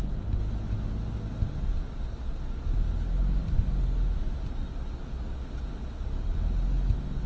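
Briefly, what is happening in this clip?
Low engine and road rumble heard inside the cabin of a moving car, rising and falling a little as it drives.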